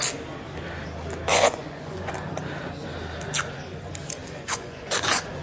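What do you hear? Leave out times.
Masking tape pulled off the roll and torn off in several short rips, with faint rustling of tape and paper between them.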